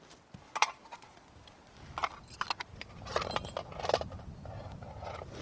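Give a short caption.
Dry twigs crackling and snapping as a bundle of kindling is handled and pressed into place, with shuffling steps on grass.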